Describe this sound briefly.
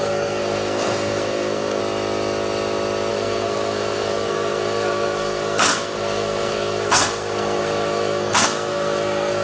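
Four sharp cracks over a quiet background.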